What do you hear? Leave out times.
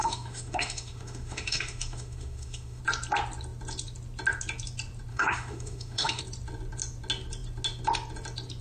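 Water dripping slowly into a cooking pot in a sink.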